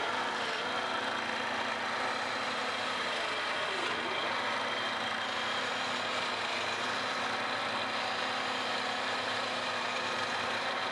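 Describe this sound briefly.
Wood lathe running, its motor humming steadily while a hand chisel cuts the spinning wooden sofa leg.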